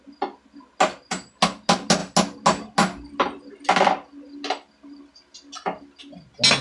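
Hammer blows on the top of a wooden box enclosure: a quick run of about nine sharp strikes over two and a half seconds, then a few more spaced out.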